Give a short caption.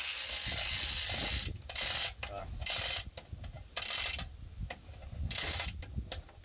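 Hand chain hoist being hauled: its chain rattles through the block with ratchet clicking. It runs in long unbroken spells.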